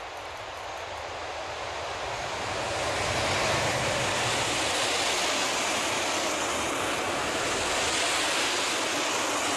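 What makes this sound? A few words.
freight train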